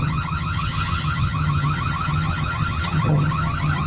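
A high chirp repeating steadily about five times a second, like an alarm, over a low hum, with a single knock about three seconds in.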